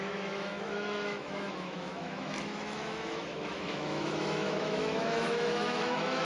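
Engines of several figure-8 race cars running on the track at once, with overlapping engine notes. About three and a half seconds in it grows louder as at least one car accelerates, its pitch rising.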